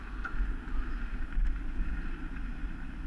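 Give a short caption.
Wind buffeting a helmet camera's microphone on a mountain bike descent down a dirt trail, a steady low rumble with rattle from the bike.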